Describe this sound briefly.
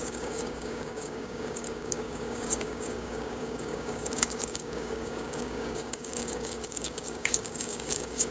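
Hands pressing and wrapping soft, oily mooncake dough around a nut filling: small sticky squishes and light taps against a wooden board.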